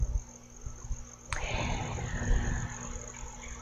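Crickets trilling steadily and high-pitched in the background, under a faint low hum. There are soft low bumps throughout and a single sharp click about one and a half seconds in.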